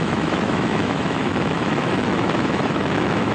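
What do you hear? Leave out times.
Steady, unbroken drone of an aircraft heard from on board, engine and airflow noise with a faint steady whine above it.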